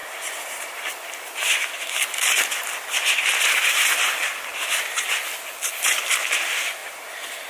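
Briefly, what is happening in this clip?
Plastic snack wrapper crinkling as it is handled.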